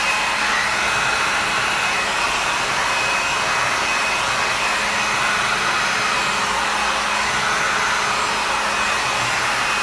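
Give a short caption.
Handheld hair dryer running steadily, its airflow blown onto wet poured acrylic paint to push it across the canvas. A constant rushing hum with a thin high whine from the motor.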